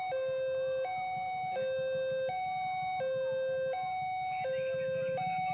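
Railway level-crossing warning siren, really loud, alternating between a lower and a higher tone about every three-quarters of a second, warning that a train is approaching. A low rumble runs beneath it.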